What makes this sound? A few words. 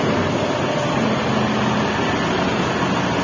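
diesel truck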